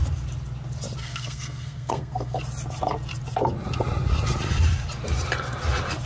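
A few light knocks and clicks of parts being handled, over a low steady hum.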